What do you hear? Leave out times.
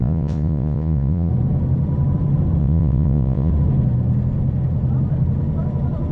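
MAN E2866 straight-six natural-gas engine of a 2009 MAN 18.310 HOCL-NL city bus, heard from inside the bus while it drives, its note rising and falling with speed several times.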